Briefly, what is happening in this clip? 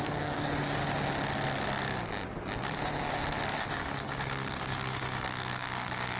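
BMW G650GS single-cylinder engine running steadily at highway cruising speed, with wind rush.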